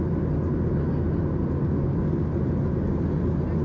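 Steady cabin noise of a Boeing 737-800 in flight: the drone of its CFM56 engines and the rush of air past the fuselage, heard from inside the cabin, with a faint steady whine above it.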